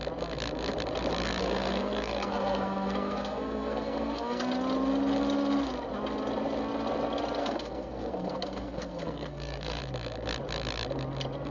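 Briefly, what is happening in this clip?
Honda CRX rally car's engine heard from inside the cabin at speed, its pitch repeatedly climbing and falling as the car accelerates, lifts and changes gear.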